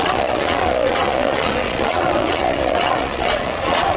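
Large protest crowd chanting in unison, with a steady rhythmic beat of claps or drums under the voices.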